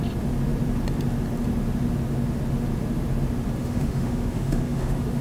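Steady low electrical hum and hiss of a home recording setup, with a few faint clicks from computer mouse buttons and keys.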